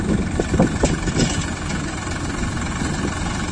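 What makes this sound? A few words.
tractor engine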